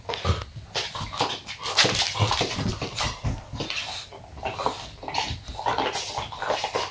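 Boxer dog 'talking': a continuous string of short vocal sounds, starting about a third of half a second in.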